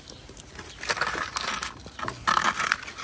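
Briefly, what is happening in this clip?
Kittens eating wet food and dry kibble from plastic trays close up.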